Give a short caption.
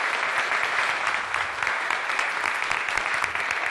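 Audience applauding, many hands clapping.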